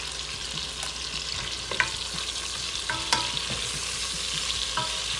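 Sausage pieces sizzling in hot oil in a pot while a wooden spatula stirs them. A few sharp clinks of the spatula against the pot ring briefly.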